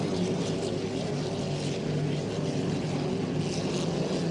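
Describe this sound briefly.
Engines of 2.5-litre class racing hydroplanes running hard on the race course, a loud, steady, many-toned drone.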